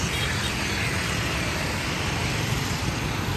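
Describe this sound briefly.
Steady rumble of city street traffic, motor scooters and cars, heard from among the moving traffic.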